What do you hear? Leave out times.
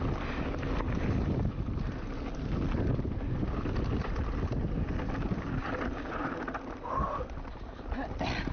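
A 2016 Giant Reign mountain bike ridden fast down a rocky dirt trail. Wind buffets the microphone over the steady rumble and rattle of tyres and frame on loose stones.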